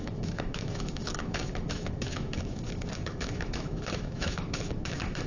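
A deck of oracle cards being shuffled by hand: a continuous run of quick, irregular card clicks and flutters, with a few sharper snaps about four and five seconds in.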